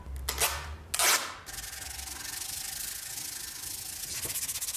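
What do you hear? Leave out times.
Sandpaper rubbed by hand over a carved wooden axe handle.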